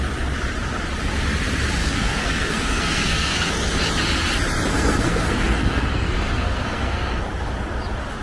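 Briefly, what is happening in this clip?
Steady city street noise, traffic with low wind rumble on the microphone.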